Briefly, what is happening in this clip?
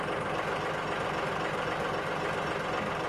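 Yanmar 6GH-UT six-cylinder marine diesel engine running steadily, heard close up in the engine compartment, with an even, unchanging clatter.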